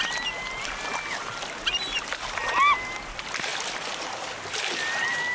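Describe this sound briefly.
Gulls calling, a series of drawn-out, gliding cries over a steady wash of surf.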